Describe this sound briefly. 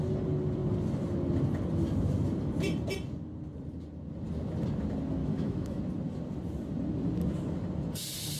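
City bus engine and drivetrain running under way, heard from inside the bus.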